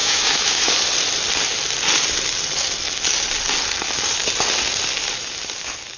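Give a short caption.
Burgers sizzling as they fry.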